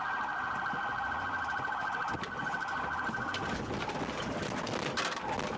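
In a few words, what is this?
siren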